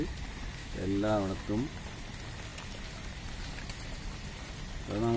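A man's voice in two short phrases over a steady faint hiss with scattered soft clicks.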